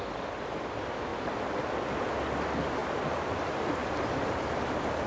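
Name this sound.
river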